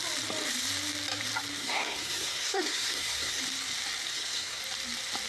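Sliced onions sizzling steadily in hot oil in a black frying pan, stirred with a flat spatula, with a few sharp scrapes and taps of the spatula against the pan.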